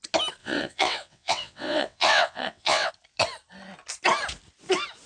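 A woman coughing hard in a fit of about a dozen coughs in quick succession. She has choked, with saliva going down the wrong way.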